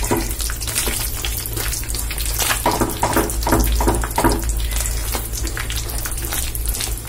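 Silicone whisk stirring thick, sticky cornflour halwa in a nonstick pan: soft wet squelches and clicks over a low steady hum.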